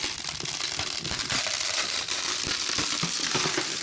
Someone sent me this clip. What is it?
Sound effects > Natural elements and explosions
cracked wood recorded at phone
cracked, phone